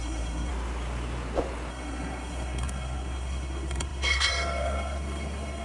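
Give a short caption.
Heavy diesel trucks passing close by, with a steady low engine drone and tyre noise.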